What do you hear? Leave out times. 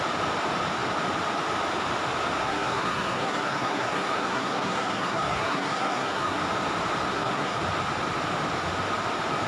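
Rain falling steadily on trees and leaves, a loud, even hiss.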